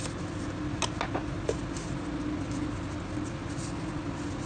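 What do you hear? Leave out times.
Side-cutting pliers snipping monofilament fishing line.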